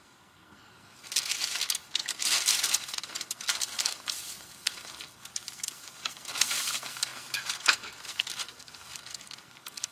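Paper and plastic grocery bags rustling and crinkling as they are handled and lifted out of a car's cargo area, in repeated crinkly stretches that start about a second in.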